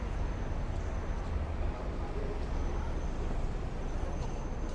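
Busy city street ambience: a steady low rumble of traffic with indistinct voices of passers-by.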